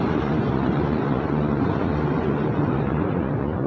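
Floodwater pouring through the open sluice gates of a dam: a steady, heavy rush of water, strongest in the low range.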